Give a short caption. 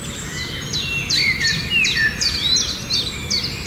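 Birds chirping busily, a stream of short high chirps and quick rising and falling calls, faint in the background.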